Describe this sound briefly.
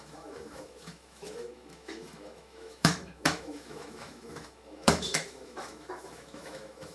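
Bread dough being kneaded and knocked back by hand on a worktop, pressing the air out of the risen dough: soft pushing and squishing, broken by a handful of sharp slaps of dough on the surface.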